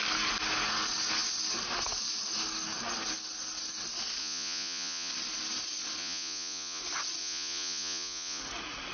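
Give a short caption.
Rushing spray and wind noise from a Bombardier jet ski under way at speed.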